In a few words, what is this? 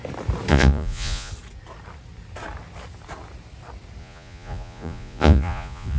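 car door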